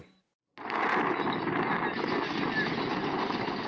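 Steady, loud rushing noise from a phone recording at a burning factory, starting abruptly about a second in, with no single sharp blast.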